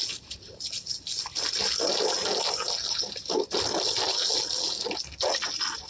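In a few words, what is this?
garden hose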